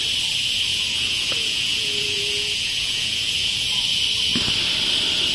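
Steady chorus of insects, a continuous high-pitched buzzing hiss, with a brief faint low steady note about two seconds in.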